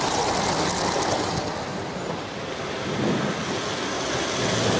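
Vintage tinplate model train running close by on tinplate track: a loud, steady clatter and rumble of wheels on rails that eases a little about two seconds in and then builds again.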